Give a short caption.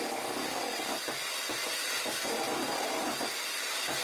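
Electric hand mixer running steadily, its beaters whipping heavy cream in a stainless steel bowl.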